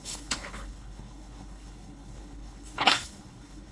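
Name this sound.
paper handling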